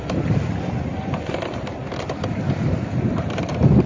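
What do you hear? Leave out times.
River water splashing and lapping around a small wooden rowing boat.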